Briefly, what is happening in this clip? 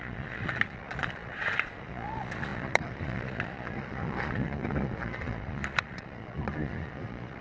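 Slalom skis carving hard-packed snow.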